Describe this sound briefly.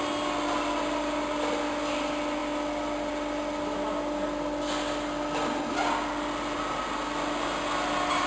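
Evashred EV110E Panther shredder and its force-feed hopper running steadily as it shreds a compressed foam rubber bale into strips: a constant machine hum and whine.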